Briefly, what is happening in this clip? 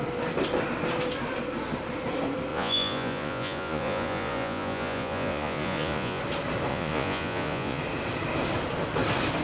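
Tobu 800 series electric train motor car running, heard on board.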